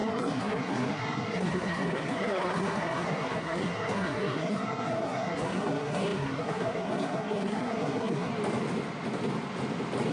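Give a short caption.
Kintetsu electric train running between stations, heard from inside the car: a steady rumble of wheels on rail, with frequent clicks from the rail joints.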